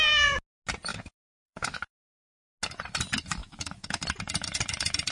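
A single creaking squeal, under a second long, rising slightly then falling in pitch, as the hanging wooden sign swings on its ropes. A few faint clicks follow, and from about halfway a soft clatter of small knocks and rustling.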